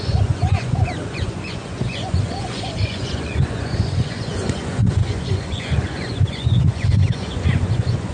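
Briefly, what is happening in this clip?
Wild birds calling: many small birds chirping and trilling, with soft lower calls coming in quick runs of about three now and then. Irregular low rumbling thumps run underneath.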